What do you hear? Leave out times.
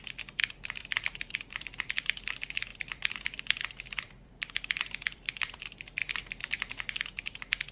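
Typing on a TKD Cycle 8 tenkeyless mechanical keyboard.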